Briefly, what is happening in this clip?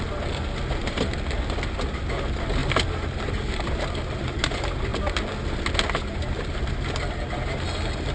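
Land Rover Defender 110 driving across rough, grassy ground, heard from inside the cab: a steady low engine and drivetrain drone, with scattered sharp knocks and clicks from the body over the bumps.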